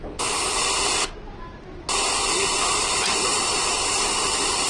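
Retekess V115 pocket radio's speaker hissing with FM static between stations while it is tuned. A click at the start, a short burst of hiss, a brief gap, then a longer run of steady hiss with one sharp click partway through.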